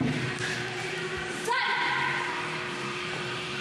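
A single sharp thud just after the start, the loudest thing heard, then a brief voice sound a little under two seconds in, over a steady faint hum in a large room.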